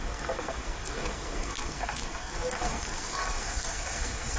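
Supercooled cola pouring from a plastic bottle onto a bare palm and freezing into slush as it lands: a light trickle with scattered small crackles and clicks.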